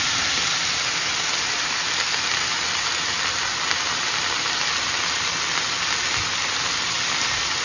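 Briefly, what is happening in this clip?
Chicken strips and sliced bell peppers and onions sizzling steadily in hot oil in frying pans, with a spatula stirring the vegetables now and then.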